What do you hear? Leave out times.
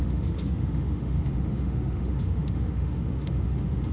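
Steady low rumble and hum inside the cabin of an Airbus A320-232 on the ground before departure, with a steady tone near 500 Hz and scattered faint clicks and ticks over the top.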